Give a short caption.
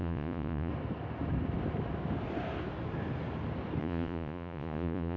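Wind rushing over the microphone of a moving motorbike, over the bike's engine and tyre noise running steadily.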